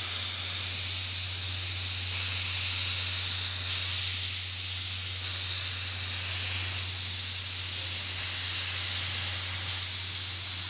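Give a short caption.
C56 steam locomotive letting off steam in a loud, continuous hiss that swells and eases, over a steady low hum.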